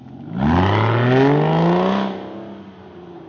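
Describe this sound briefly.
Aston Martin Rapide's 5.9-litre V12 on its stock exhaust, accelerating hard as it pulls away.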